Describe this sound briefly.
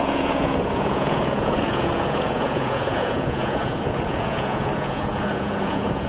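Light helicopter with a three-blade main rotor lifting off and climbing away.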